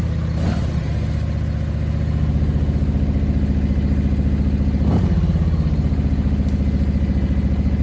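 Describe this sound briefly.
Harley-Davidson Street Glide's Milwaukee-Eight 114 V-twin idling through a Jekill exhaust, blipped with the throttle several times.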